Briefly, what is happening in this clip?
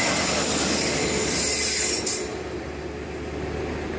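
Train on the move.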